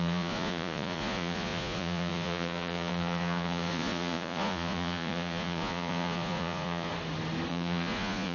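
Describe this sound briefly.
Off-road 4x4's engine running and revving under load, its pitch rising and falling.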